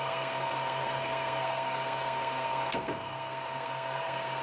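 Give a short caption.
Steady electric whine and hum from the Flashforge Dreamer 3D printer's extruder cooling fans.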